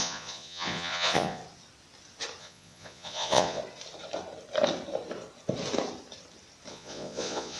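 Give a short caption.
Clear plastic food box being handled while its snap-on plastic lid is pressed shut: a string of irregular faint knocks, clicks and rustles.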